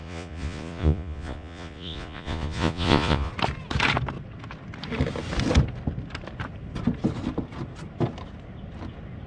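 A run of irregular knocks and clatters, with a few louder rustling bursts near the middle.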